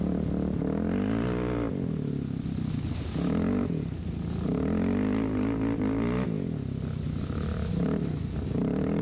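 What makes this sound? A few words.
ATV engine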